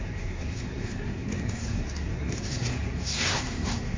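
Steady low hum of a room air conditioner, with two soft rustles about two and a half and three and a half seconds in.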